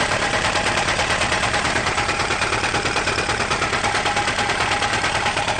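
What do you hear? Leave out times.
Yanmar Diesel K2 single-cylinder, water-cooled four-stroke horizontal diesel stationary engine running steadily on its own, with a rapid, even firing beat.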